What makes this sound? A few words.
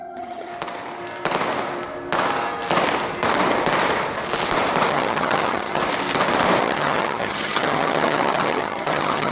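fireworks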